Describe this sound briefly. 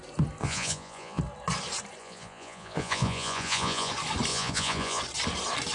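A spoon stirring moist, broth-soaked bread-cube stuffing in a stainless steel mixing bowl: a wet, squishy churning, with the spoon knocking against the bowl a few times.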